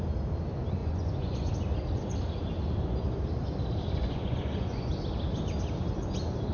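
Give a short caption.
Woodland birds singing over a steady low rushing background.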